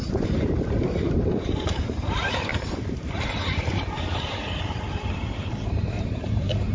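Radio-controlled scale rock crawler with a Jeep body running its small electric motor and gears as it crawls over gravel and lava rock, with a few short clicks of tyres and chassis on the rocks, over a steady low rumble.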